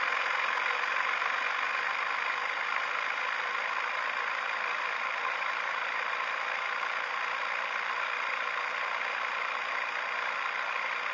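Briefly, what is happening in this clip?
Steady rushing wind noise on an action camera as it falls from a light aircraft and tumbles in free fall.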